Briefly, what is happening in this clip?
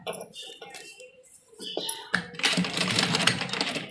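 Fabric rustling and small clicks as the cloth is folded and set under the presser foot.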